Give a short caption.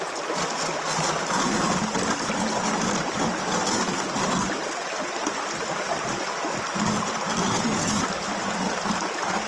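Steady rush of a shallow stream over stones, with scattered splashes and knocks as a gold sluice's metal riffle insert is rinsed and shaken out in a bucket of water during a clean-up.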